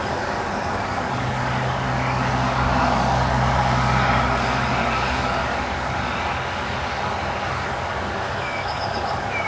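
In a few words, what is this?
vehicle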